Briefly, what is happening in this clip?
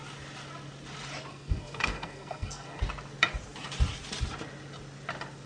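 Wooden spatula stirring and scraping scrambled eggs in a nonstick frying pan.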